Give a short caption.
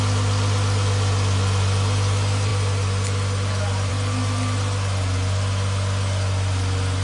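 2012 Dodge Charger's 3.6-litre V6 idling through its stock exhaust, a steady low drone at the tailpipes.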